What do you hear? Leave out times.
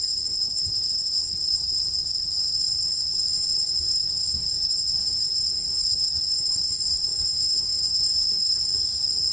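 A loud, steady, high-pitched insect drone in two shrill bands.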